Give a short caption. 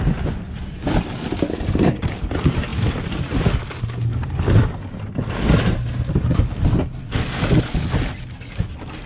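Trash being rummaged through in a dumpster: bags and loose debris rustling, crinkling and clattering in irregular bursts, over a faint low steady hum.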